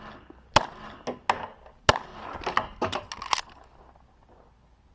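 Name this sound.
pistol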